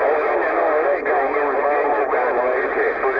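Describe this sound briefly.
Cobra CB radio's speaker carrying many stations transmitting at once: a dense, narrow-sounding jumble of overlapping voices with no gaps.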